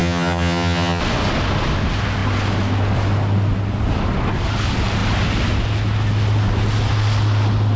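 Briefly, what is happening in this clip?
A boat's motor running steadily with a low, even hum, under heavy wind noise on the microphone and water rushing and splashing against the hull in a light chop.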